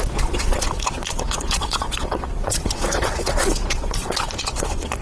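Close-miked eating of grilled shellfish: irregular crackles and clicks of crustacean shell being cracked and pulled apart, mixed with wet chewing.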